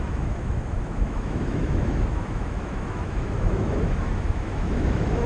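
Steady wind rushing over the camera microphone of a paraglider in flight, heavy at the low end.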